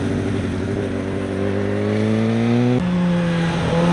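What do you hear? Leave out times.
Motorcycle engines accelerating through a hairpin bend, the pitch climbing as each bike pulls away. Several separate passes follow one another, joined by abrupt cuts.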